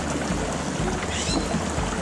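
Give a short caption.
Spring-fed brook running hard: a steady rush of flowing water.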